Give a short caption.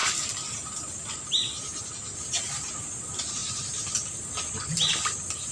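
Small birds calling, with two quick runs of four or five short chirps, among scattered knocks and rustling as a long bird-net pole is handled in thick undergrowth. A steady high insect drone runs underneath.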